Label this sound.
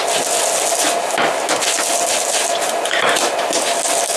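ink blending tool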